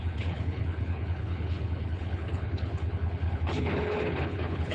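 A 1500 hp diesel locomotive's engine runs with a steady low drone as the locomotive moves over the tracks. A few sharp clicks from the wheels crossing rail joints and points come through, and a steady tone comes in just under four seconds in.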